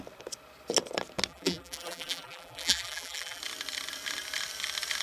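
Plastic clicks and knocks as batteries are fitted into a Trackmaster Nia toy train engine. About three seconds in, its small battery motor and gears start whirring steadily with a fine rapid ticking, the wheels spinning freely off the track.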